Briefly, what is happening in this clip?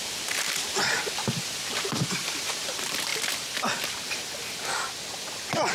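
Short-handled hatchet chopping into a waterlogged palm log.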